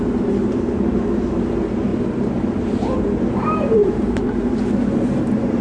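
Steady low indoor background hum, with a short sound that glides up and down in pitch about four seconds in.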